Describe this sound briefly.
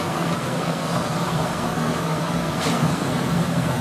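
Steady mechanical hum of an elevated amusement-park ride car running along its track.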